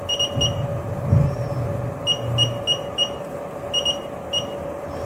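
Short high-pitched beeps from a FeelTech FY6900 function generator as its rotary knob is turned. There are about ten in all: two near the start, then a quick run of five at about three a second, then three more.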